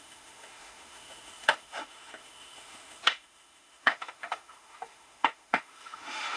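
A scattered series of sharp plastic clicks and taps, about nine in all, some in quick pairs, as the ski slope's plastic top is handled and shifted, with a brief soft rustle near the end.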